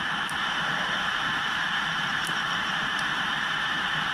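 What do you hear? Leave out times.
A few faint, scattered clicks from a lock pick and tension wrench working the pin stack of a Yale Y90S/45 padlock, over a steady hiss.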